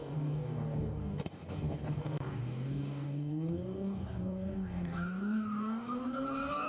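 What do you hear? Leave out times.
Car engine held at high revs while the car drifts in circles, its spinning rear tyres squealing on the pavement. The revs rise and fall, and the tyre squeal swells up several times.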